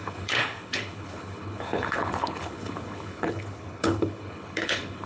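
Sliced lotus root going into a pot of boiling soup, with several short splashes and knocks over the bubbling of the broth.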